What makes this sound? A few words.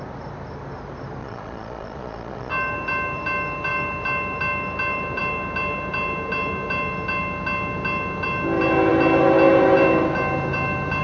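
train horn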